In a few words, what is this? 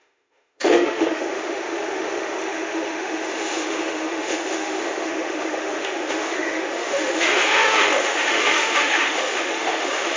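oil mill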